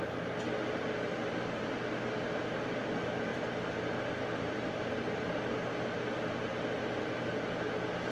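Steady background hiss with a faint low hum, unchanging throughout: room tone with no other event.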